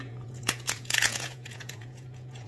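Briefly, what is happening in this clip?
Hard flat-bottom taco shell crunching as it is bitten into.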